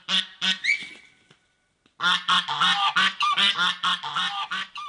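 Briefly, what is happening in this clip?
Domestic geese honking loudly.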